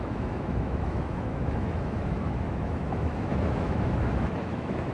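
Wind blowing on the microphone over waves and boat engines, a steady low noise with no distinct events.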